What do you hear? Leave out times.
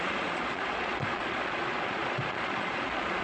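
Rubber-gloved hands handling things close to the microphone.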